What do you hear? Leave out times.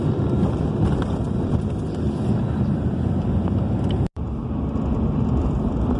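Steady road and engine noise of a car, heard from inside while it drives.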